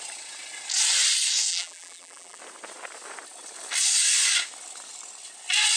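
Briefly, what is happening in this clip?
African elephants in a herd giving loud, hissy blasts through their trunks, about seven of them.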